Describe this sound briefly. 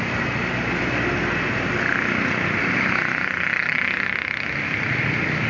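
Small waterfall: a heavy flow of water rushing and churning steadily over rocks.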